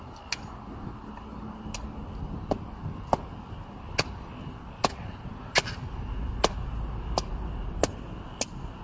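Small hatchet chopping and splitting a length of firewood held upright, about a dozen sharp cracks at a steady pace of one every second or less.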